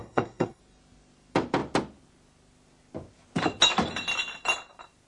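Knocking on a door: a quick run of sharp knocks, then three more about one and a half seconds in. Near the end comes a clatter of clicks with a brief metallic ring as the door is opened.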